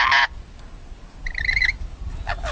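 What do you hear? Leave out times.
Rainbow lorikeet calling.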